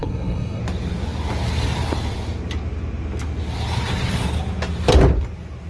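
Mirrored sliding closet door being slid along its track, with a single sharp knock about four and a half seconds in, over a steady low hum.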